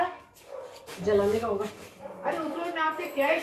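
Loud, raised speech from a woman, in three stretches with short pauses between them.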